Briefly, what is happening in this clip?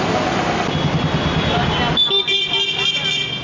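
Busy street traffic with vehicle horns tooting several times, and people talking.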